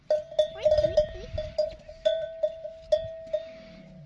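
A single-pitched metal animal bell clanking about a dozen times at irregular intervals as it is jostled, each strike ringing on. The clanking starts a moment in and thins out toward the end.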